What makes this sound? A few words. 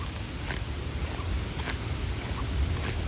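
footsteps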